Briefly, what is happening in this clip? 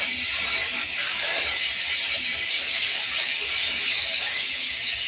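Dental drill whining with a hiss as it cuts the access opening into a tooth for a root canal.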